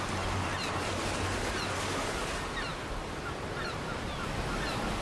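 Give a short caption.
Sea surf washing onto the shore.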